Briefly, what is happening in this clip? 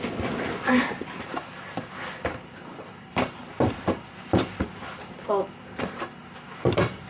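A small ball bouncing on the floor and being slapped back and forth by hand in a game of two square.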